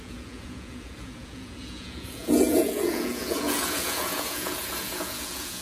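American Standard toilet flushing: a sudden loud rush of water about two and a half seconds in, then rushing water that slowly fades.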